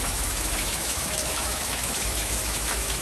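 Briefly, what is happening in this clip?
Steady rain falling on the ground and pavement, with many small drop ticks throughout.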